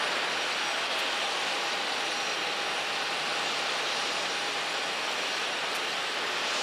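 Airbus A380's four Rolls-Royce Trent 900 jet engines running at a distance as the airliner moves along the runway: a steady, even hiss with a faint steady whine.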